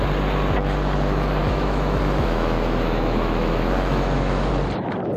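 Whitewater rapid rushing and churning right around the kayak, a dense steady noise that falls away about five seconds in.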